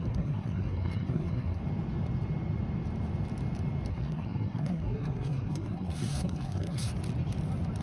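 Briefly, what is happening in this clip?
Steady low rumble inside a jet airliner's cabin, from the engines and airflow.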